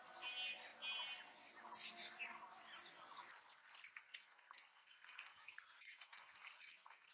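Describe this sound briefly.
Kingfisher calling.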